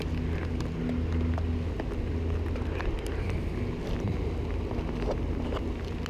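Rain with scattered single drops ticking on the camera housing, over a steady low hum.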